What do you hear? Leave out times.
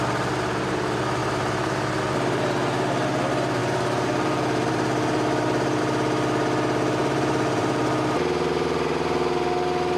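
Engine of an MHU-83D/E munitions lift truck running steadily. Its pitch and tone change abruptly a few times.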